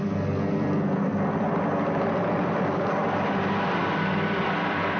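A car engine running at high revs as the car slides and spins its wheels on loose desert sand, a continuous roar that is strongest in the middle and eases slightly near the end.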